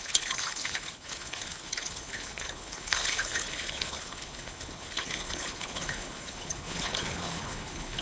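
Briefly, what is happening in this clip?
House sparrows bathing in a shallow dish of water.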